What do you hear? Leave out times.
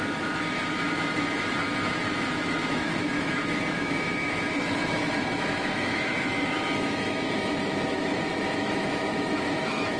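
Helicopter cabin noise in flight: a steady, loud drone of engine and rotor with several steady whining tones on top.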